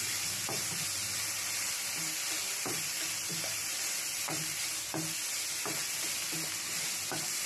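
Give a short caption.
Minced fish sizzling steadily as it fries in oil in a nonstick wok, with a spatula stirring it and clicking and scraping against the pan at irregular, frequent moments.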